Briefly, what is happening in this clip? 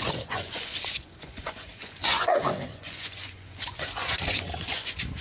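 A husky-type dog and a young Rottweiler tussling, with sharp barks as one dog rebuffs the other's advances.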